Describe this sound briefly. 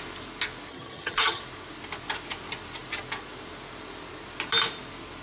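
Metal clicks and clatter from the sheet-steel case and rear expansion-slot parts of a small form factor desktop PC being handled.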